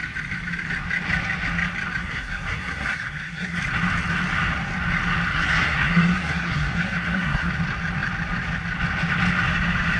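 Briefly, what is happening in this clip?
Yamaha Enduro 75 two-stroke outboard motor running steadily at cruising speed, with a continuous low rumble and a steady high whine, as the skiff pushes through choppy water.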